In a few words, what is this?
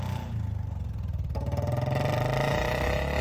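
motorcycle engine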